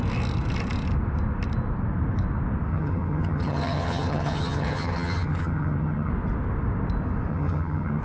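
Spinning reel being worked, with scraping and clicks now and then, while playing a hooked fish on a bent rod, over a steady outdoor background rush.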